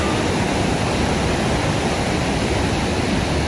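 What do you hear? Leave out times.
Montmorency Falls: the steady rush of a large waterfall, loud and close.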